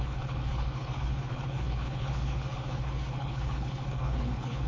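Steady low mechanical hum of a running motor, engine-like, with no other event.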